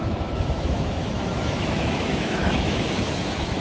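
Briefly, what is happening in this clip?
Rough sea surging and breaking around rocks, with wind rumbling on the microphone.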